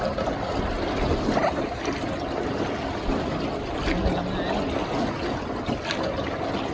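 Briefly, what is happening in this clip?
Water washing and dripping around a small rowboat as it is rowed along a river, with a few light splashes and knocks.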